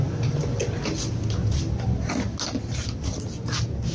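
Cats eating dry kibble from plastic feeding trays: irregular small crunches and clicks, the sharpest about two and a half seconds in, over a low steady background rumble.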